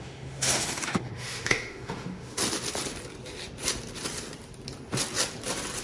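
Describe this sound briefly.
Tissue paper crinkling and rustling as a cardboard shoebox is unpacked, with light knocks from handling the box.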